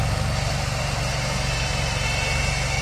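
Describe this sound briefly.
Remote-controlled mower's engine running steadily as it cuts tall grass on a slope, with a faint higher whine that rises and falls now and then.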